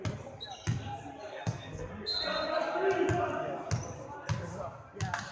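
A ball bouncing on a hardwood gym floor, about six bounces at uneven intervals, in a large gym. Players' voices and calls sound between the bounces, loudest around the middle.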